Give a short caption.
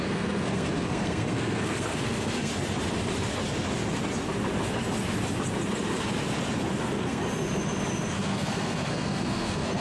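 Freight train cars rolling past at close range: a steady rumble of wheels on rail with clickety-clack, and brief faint wheel squeals a few times.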